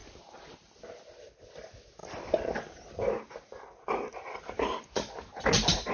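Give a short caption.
Pet dog whimpering on and off close to the microphone, among many short clicks and knocks.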